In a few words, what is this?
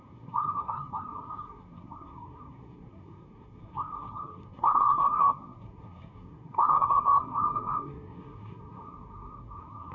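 zebra dove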